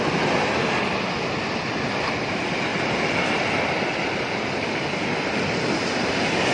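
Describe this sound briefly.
Sea surf breaking and washing up a dark gravel beach.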